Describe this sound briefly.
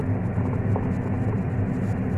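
Steady noise of cooking on a stove, with a few light clinks of utensils.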